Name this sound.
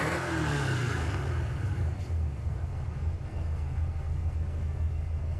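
car engine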